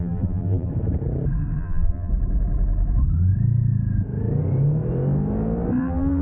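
Kawasaki Ninja sportbike engine under way. The engine note sits low, then the revs climb, with a brief break for a gear change about five and a half seconds in, and climb again.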